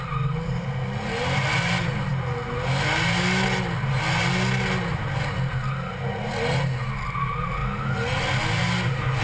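A drift car's engine revving up and falling back over and over, about once a second, as the driver works the throttle through a slide. Under it is tyre noise from the car sliding on wet asphalt.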